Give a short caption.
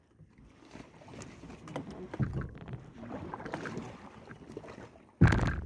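Rustling and splashing noises from a kayak as a hooked fish is worked out from under waterside vegetation.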